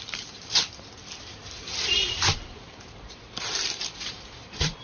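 Saree cloth rustling and swishing in several bursts as it is handled and unfolded, with a sharp tap near the end.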